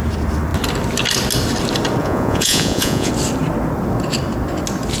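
Small metallic clicks and taps from the hydraulic cylinder's pin and hook being fitted to a pressed-steel toy dump truck chassis with a screwdriver, the sharpest click about two and a half seconds in, over a steady low hum.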